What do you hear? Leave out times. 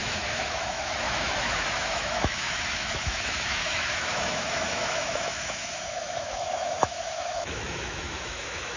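Swollen waterfall and mountain stream in muddy flood after a cloudburst: a steady, even rush of churning whitewater.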